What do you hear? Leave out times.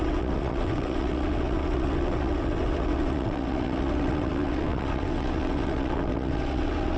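Volvo BM 6300 backhoe loader's diesel engine running steadily while the machine drives, heard close from the driver's seat just behind the upright exhaust stack.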